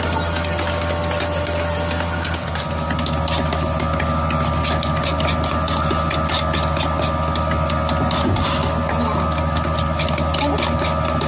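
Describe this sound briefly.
Steady hum of a motor-driven workshop machine.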